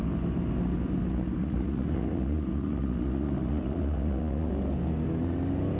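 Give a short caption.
Motorcycle engine at speed.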